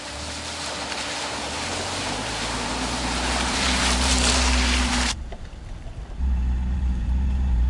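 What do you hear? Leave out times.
Mercedes-Maybach G 650 Landaulet's twin-turbo V12 running off-road, in a string of edited shots.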